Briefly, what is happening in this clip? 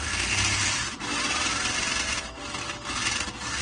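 Home-built 3D-printed linear actuator running fast back and forth, its small DC motor spinning a 5/16 nut along a threaded rod.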